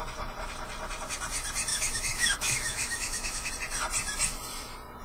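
Copic alcohol marker stroked back and forth over ink-saturated paper, making faint scratchy rubbing strokes: the funny noises these markers make while colouring and blending.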